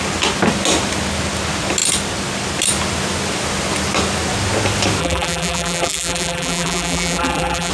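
Ratchet wrench and socket clicking and clinking on metal while the bolts of a cam chain tensioner are tightened on a Honda Vario scooter engine: a dozen or so sharp, irregular clicks, a few in quick pairs.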